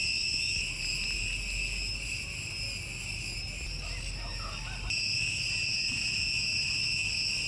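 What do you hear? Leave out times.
Steady, shrill insect chorus with a faint low rumble underneath.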